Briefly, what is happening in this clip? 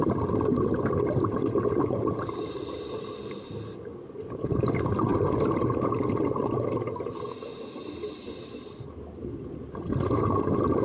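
Scuba diver breathing through a regulator underwater: a short hissing inhale.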